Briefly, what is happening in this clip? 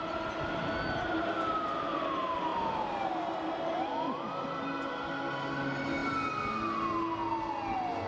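Wailing fire-truck siren on a small electric ride-on fire truck.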